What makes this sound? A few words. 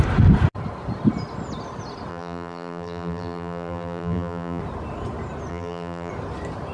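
animal call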